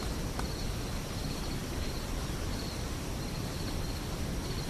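Steady outdoor noise with a strong low rumble, typical of wind on the microphone, and a faint high chirring that comes and goes in short stretches.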